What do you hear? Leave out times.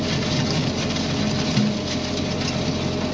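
Ford 8N tractor's four-cylinder flathead engine running steadily under load while its three-point box blade scrapes dirt and gravel.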